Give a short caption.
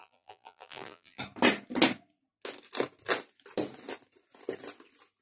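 White foam packing sheet rustling and crinkling as it is unrolled by hand, in irregular bursts with short pauses.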